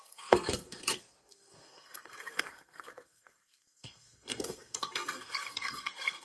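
A metal spoon stirring and scraping in a granite-coated saucepan of water, clinking against the pot, with a sharp knock about half a second in. A short lull in the middle, then the stirring and clinking resume.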